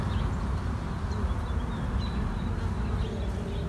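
Honey bees buzzing steadily from an open hive and a brood frame covered in bees.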